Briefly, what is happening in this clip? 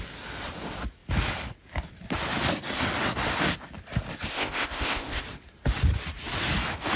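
Intermittent rustling and scraping broken by short pauses, with a few soft thumps: things being handled, with no vacuum motor running.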